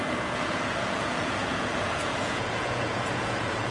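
Steady fan noise, an even whooshing with a low hum underneath, that runs unchanged throughout.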